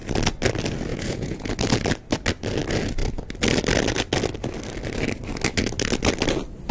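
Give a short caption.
Crusty baguette crust rubbed and scratched with fingers right against the microphones, a dense continuous crackling and scraping.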